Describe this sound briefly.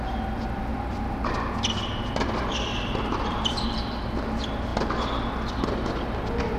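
Tennis rally on an indoor hard court.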